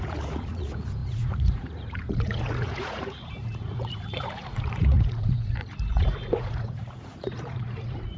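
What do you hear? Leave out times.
Lake water sloshing and splashing around a sit-on-top kayak as it moves, in irregular surges over a steady low hum.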